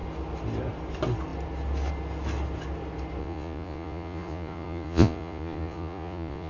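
Gloved hands handling and turning an aluminum pot light housing on a metal workbench: faint rubbing and knocking noises, with one sharp knock about five seconds in, over a steady low hum.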